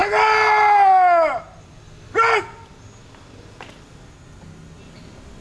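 A man shouting a parade-ground drill command through a loudspeaker system: one long, drawn-out call that drops in pitch at its end, then a short, sharp second call about a second later, the pattern of an Indonesian ceremony command such as 'Tegak… grak!'.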